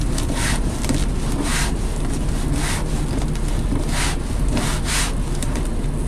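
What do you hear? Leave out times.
Deco mesh being handled and pushed onto a wreath frame.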